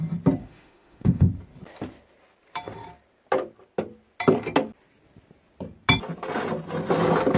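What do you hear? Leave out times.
Rusty iron stove parts being handled: a few separate knocks and clunks.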